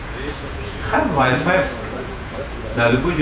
berlin, walterhöferstraße: zentralklinik emil von behring, raucherbereich - the city, the country & me: emil von behring hospital, smoking area
phoning man
the city, the country & me: september 6, 2012